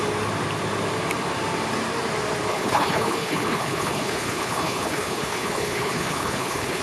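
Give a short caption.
Heavy diesel machinery, dump trucks and an excavator, running steadily.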